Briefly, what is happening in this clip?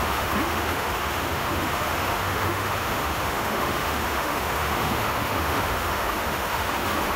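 Steady rushing of a river's rough, fast-flowing water.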